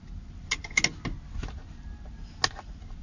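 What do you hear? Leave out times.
Irregular sharp clicks and metallic clinks of a screwdriver and loose parts against the plastic center console of a Mitsubishi Lancer, as the console cover over the handbrake lever is being taken off.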